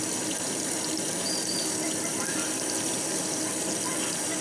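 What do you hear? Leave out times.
Kitchen tap running steadily into a stainless steel sink, with a few faint clicks.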